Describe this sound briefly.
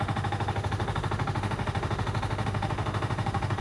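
The engine of a motorized outrigger boat running steadily, a fast, even putter of firing pulses with a steady tone on top.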